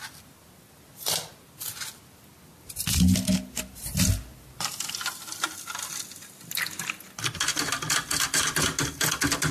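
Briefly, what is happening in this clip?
A few knocks and clicks of containers being handled.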